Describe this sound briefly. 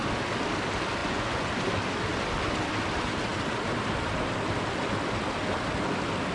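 Mountain stream water rushing steadily, an even, unbroken noise of flowing water.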